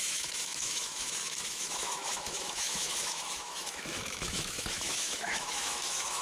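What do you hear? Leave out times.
Mountain bike rolling downhill on a dry, leaf-covered dirt trail: a steady hiss of tyres over leaves and dirt, with a mid-pitched whirr through much of the ride and a few sharp knocks as the bike goes over bumps.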